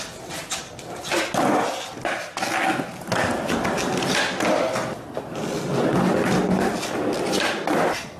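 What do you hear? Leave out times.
Skateboard wheels rolling on a concrete floor, with repeated sharp clacks and slaps of the board's tail popping and the deck landing.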